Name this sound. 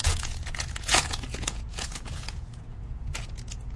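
card pack wrapper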